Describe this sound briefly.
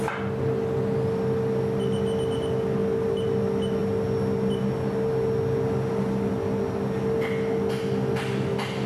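2007 Haas VF-6/40 vertical machining center running with a steady multi-tone hum, with repeated clicks and knocks from its side-mount tool changer swapping tools at the spindle.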